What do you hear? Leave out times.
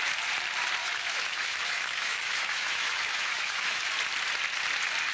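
Theatre audience applauding, a dense, steady clapping that goes on without a break, with a few faint voices or whistles rising above it.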